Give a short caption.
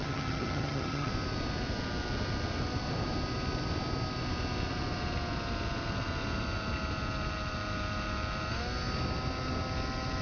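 Motor and propeller of an FPV RC flying wing heard from its onboard camera.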